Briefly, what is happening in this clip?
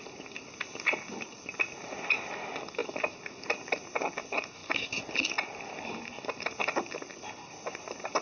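A month-old masked palm civet kit suckling from a small feeding bottle: rapid, irregular wet clicks and smacks of its mouth working the teat.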